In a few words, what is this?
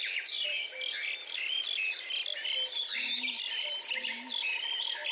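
animals and birds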